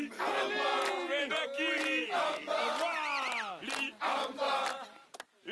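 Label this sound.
group singing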